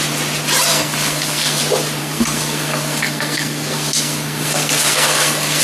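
Soft rustling of clothing and socks with a few small handling clicks as a person pulls on socks and shoes, over a steady low hum.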